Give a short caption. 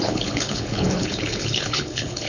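Water poured in a thin, steady stream into a kadai of chicken curry, splashing into the browned masala and gravy. This is the water being added to the fried masala to make a light gravy.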